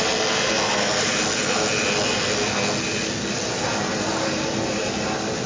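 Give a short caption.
Electric model trains running on a tabletop layout: a steady whir of their motors with a few held tones, over a constant hiss of wheels rolling on the track.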